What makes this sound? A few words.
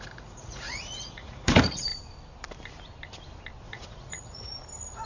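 door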